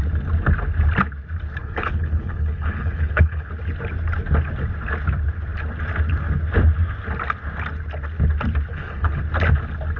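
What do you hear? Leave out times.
Water slapping and splashing against the hull of a Laser sailing dinghy as it moves slowly through chop, with frequent irregular splashes over a heavy low rumble of wind on the microphone.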